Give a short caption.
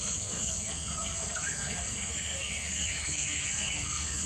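Outdoor ambience fading in.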